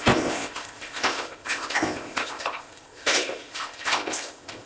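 A series of irregular sharp knocks and clatters, about one a second.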